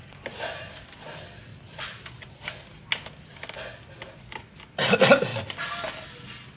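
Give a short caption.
Brass candlesticks being scrubbed wet with a metal scouring pad.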